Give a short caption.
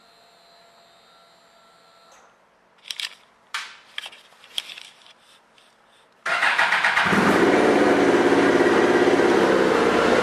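2006 Suzuki GSX-R1000 inline-four with an aftermarket exhaust: a few clicks.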